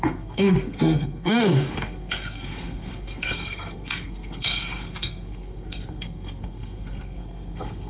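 Metal fork clinking and tapping against a plate of food, with scattered sharp clicks, the loudest about halfway through. Two short hummed voice sounds come about a half and one and a half seconds in.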